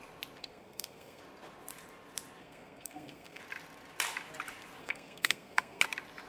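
Tablet blister strip being handled and a tablet pressed out through its foil: scattered sharp plastic clicks and crackles, thickest in the second half.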